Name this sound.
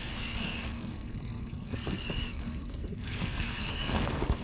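mechanism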